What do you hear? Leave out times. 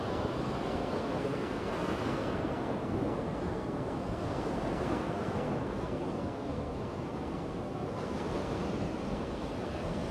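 Shallow ocean surf washing in and out around the feet, with wind on the microphone.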